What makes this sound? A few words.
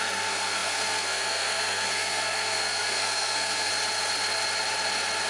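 metal lathe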